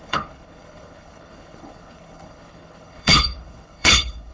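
Sharp metallic knocks and clinks of a thick aluminum plate being set down and shifted on an MDF board: one light knock early, then three loud ones in quick succession in the second half.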